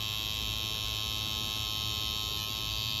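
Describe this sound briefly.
Pen-style tattoo machine running with a steady buzz as its needle works red ink into skin.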